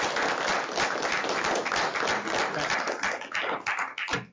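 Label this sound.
applause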